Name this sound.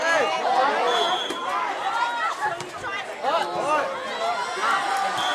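crowd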